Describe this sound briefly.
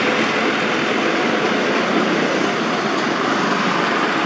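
Road traffic running in the background.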